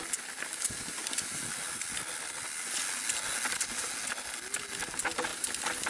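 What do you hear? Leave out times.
Ride noise from a YT Capra enduro mountain bike descending a dirt forest trail: wind rushing over the camera microphone, tyres running on the dirt, and the bike clattering over bumps in irregular bursts.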